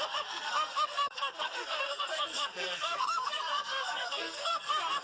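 Many people laughing together, as from a sitcom laugh track, with a man laughing loudly among them.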